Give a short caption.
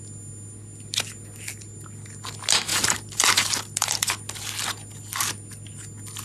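Glossy pink slime squeezed out of a plastic container and stretched by hand, giving scattered sticky crackles and small tearing pops.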